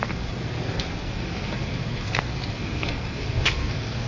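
Footsteps on sandy ground and dry leaves: a few faint, uneven crunches and clicks over a steady outdoor background, the sharpest near the end.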